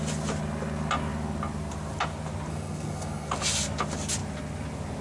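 Light clicks and knocks, about five spread over a few seconds, from a spirit level being handled against a metal screen base housing, over a steady low hum.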